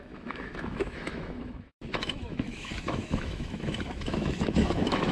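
Mountain bike riding fast down a dirt forest trail, heard from a camera on the bike or rider: tyre rumble, many clicks and knocks from the bike rattling over roots and bumps, and wind rumble on the microphone. The sound cuts out for a moment a little over one and a half seconds in, then resumes and grows louder near the end.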